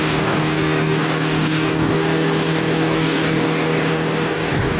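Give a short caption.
Boat engine running steadily at a constant pitch, with wind and water noise over it.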